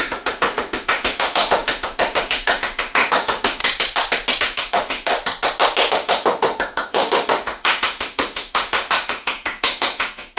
Sound effects > Human sounds and actions
A series of me recording multiple takes in a medium sized bedroom to fake a crowd. Clapping/talking and more original applause types, at different positions in the room. Recorded with a Rode NT5 XY pair (next to the wall) and a Tascam FR-AV2. You will find most of the takes in the pack.
Applaud, Applauding, Applause, AV2, clap, clapping, FR-AV2, individual, indoor, NT5, person, Rode, solo, Solo-crowd, Tascam, XY